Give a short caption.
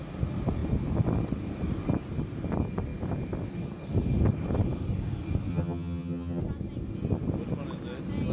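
Airport apron noise: a steady rumble of aircraft engines with a faint high whine above it, wind buffeting the phone's microphone, and scattered knocks of handling and footsteps.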